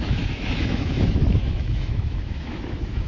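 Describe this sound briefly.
Wind buffeting the microphone of a skier moving downhill.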